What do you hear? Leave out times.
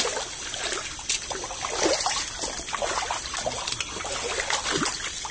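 Footsteps splashing and sloshing through a shallow rocky stream, in irregular steps and splashes, over a steady high insect chirr.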